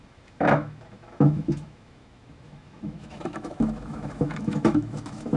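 Bearded dragon leaving its rock and scrambling over dry wood-chip bedding in a glass terrarium. There are two sharp knocks about half a second in, then a run of light scratchy clicks and rustles.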